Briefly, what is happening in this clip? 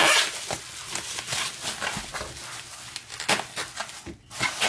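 Plastic bubble wrap crinkling and crackling as it is pulled and cut open by hand.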